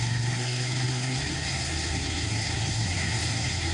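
Small Stirling engine running steadily and turning its generator with no load on it, a steady fast mechanical whir.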